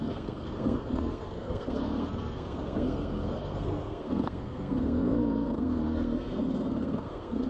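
Off-road dirt bike engine heard close up from on board, revving in repeated short throttle bursts that rise and fall in pitch, with a longer held rev about five seconds in.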